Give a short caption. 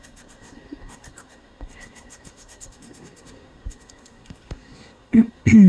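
Foam finger daubers dabbing and rubbing ink through a plastic stencil onto paper, a faint dry scratchy tapping in quick runs.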